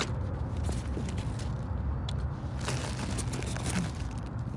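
Clear plastic bags crinkling and rustling as a gloved hand digs through the trash, with scattered crackles that come thickest about three seconds in, over a steady low rumble.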